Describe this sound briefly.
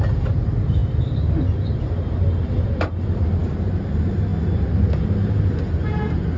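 Busy road traffic running steadily.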